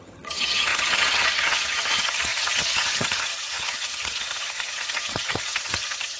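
Mustard seeds and curry leaves in hot oil in a kadai: a loud sizzle starts suddenly about half a second in, and sharp pops of spluttering mustard seeds crackle through it as the tempering cooks.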